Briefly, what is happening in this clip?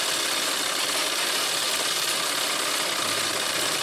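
Sewing machine stitching fabric.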